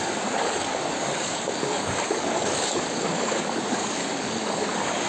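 Steady rushing of fast-flowing floodwater.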